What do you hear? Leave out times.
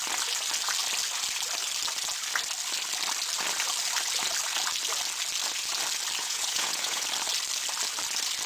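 Steady rain falling on the ground: a dense, even hiss of drops with many small separate taps.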